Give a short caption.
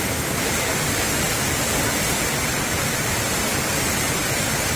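Steady, unbroken rush of a waterfall and of shallow water tumbling over rocks.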